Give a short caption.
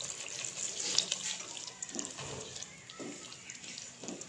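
Tomato chutney simmering in a wok with a steady bubbling hiss as its remaining water cooks off.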